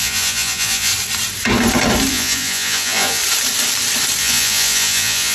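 Fried rice sizzling in a non-stick frying pan as a spatula stirs and turns it. About one and a half seconds in, the spatula gives a louder knock and scrape against the pan.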